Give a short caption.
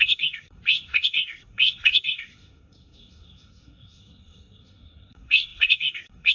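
Red-whiskered bulbul singing.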